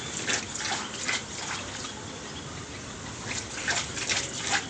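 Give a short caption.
Water trickling on a wet tiled floor.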